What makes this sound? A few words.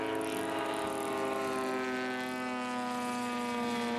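model airplane engine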